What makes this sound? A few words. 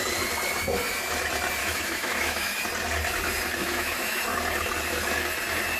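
hand mixer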